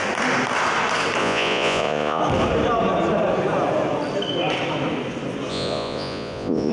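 Indistinct voices with scattered knocks and clatter, echoing in a large room; one sharp knock stands out about six and a half seconds in.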